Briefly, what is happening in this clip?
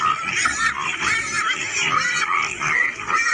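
A herd of pigs squealing and grunting, with many short calls overlapping.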